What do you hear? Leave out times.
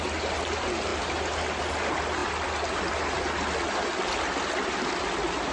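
Small stony woodland stream flowing fast over rocks and riffles: a steady rush of running water.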